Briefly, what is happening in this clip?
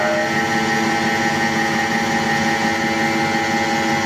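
Hydraulic concrete-pile rig's power unit running under load with a steady whine.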